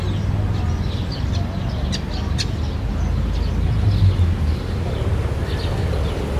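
Outdoor city-park ambience: a steady low rumble of distant traffic with small birds chirping on and off throughout.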